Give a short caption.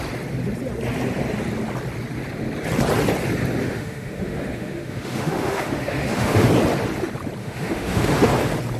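Small waves breaking and washing up on a sandy shore.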